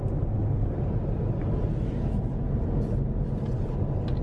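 Steady low rumble of road and engine noise inside the cabin of a car driving along a motorway, with a faint steady whine above it.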